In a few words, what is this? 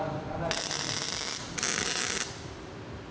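power tool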